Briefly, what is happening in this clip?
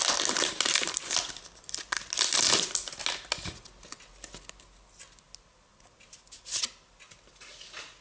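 Foil wrapper of a Pokémon trading card booster pack crinkling and tearing open, with the cards being pulled out.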